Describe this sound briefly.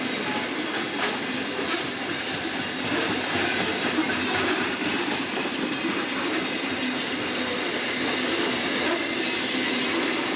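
Loaded standard-gauge grain hopper wagons rolling past at speed, a steady rumble with irregular clicks from the wheels over the rail joints. A steady high-pitched wheel squeal rings over it.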